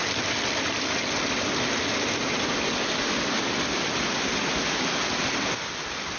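Water from a small mountain waterfall rushing and splashing over boulders in a rocky gully, a steady rush that drops to a quieter level near the end.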